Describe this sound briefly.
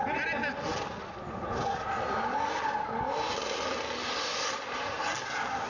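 BMW E36 drift car's engine revving up and dropping back again and again through a drift run, with its tyres skidding and squealing in long stretches.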